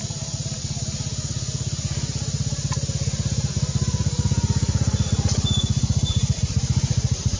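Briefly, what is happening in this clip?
Low engine rumble with a fast, even pulse, growing louder, over a steady high insect hiss.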